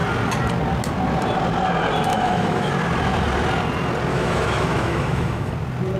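Sharp plastic clicks as the Samsung J7 phone's body is handled and pressed, two of them a little over half a second apart about half a second in, over a steady traffic-like background hum.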